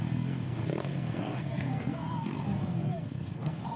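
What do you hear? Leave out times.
Motocross dirt bike engines running around the track, their pitch rising and falling repeatedly as the riders work the throttle, with people's voices mixed in.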